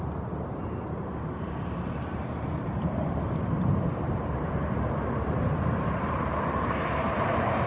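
Steady low rumble of distant engine noise, growing a little stronger about six and a half seconds in, with a faint thin high whine through most of it.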